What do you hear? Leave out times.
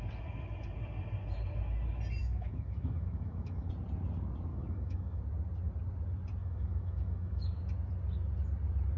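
Approaching diesel locomotive's low engine rumble, growing louder throughout.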